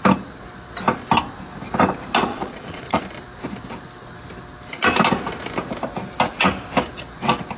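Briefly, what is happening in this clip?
Irregular metal clanks, clicks and knocks of a pry bar and hand tools working against the engine. They come in clusters with short pauses between.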